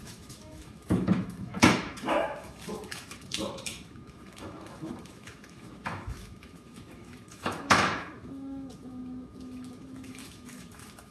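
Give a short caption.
Plastic candy wrappers crinkling and small items knocking on a wooden table as children handle them.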